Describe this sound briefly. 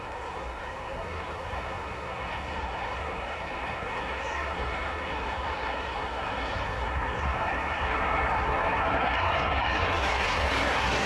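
MÁV Class 431 (V43) electric locomotive hauling an InterCity train, passing at speed: a rumble that grows steadily louder as it approaches.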